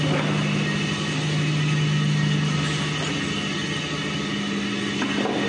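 Steady machine hum with an even low tone, like an engine idling, holding level throughout.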